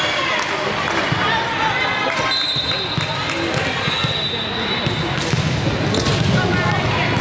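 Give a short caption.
Volleyball gym hubbub: players and spectators chattering and calling out, with volleyballs bouncing on the hardwood court.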